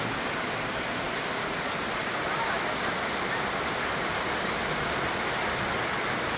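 Heavy rain falling steadily on a corrugated metal sheet roof, heard from underneath as an unbroken hiss. The roof is old and holed, and lets the rain through.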